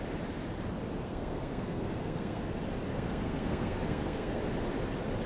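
Steady rushing of waves and wind.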